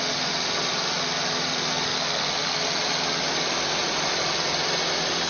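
Sawmill machinery running steadily: an even, constant hiss with a faint low hum underneath and no distinct knocks or cutting strokes.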